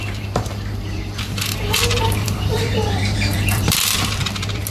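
Small sugar-coated chocolate beans dropping out of a plastic tube and clattering onto a hard table: a light click, then two short clatters, the second and loudest about four seconds in.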